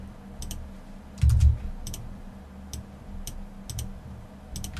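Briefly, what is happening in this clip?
Computer mouse clicks and keyboard key presses at an irregular pace, with a few dull low thumps over a faint steady hum.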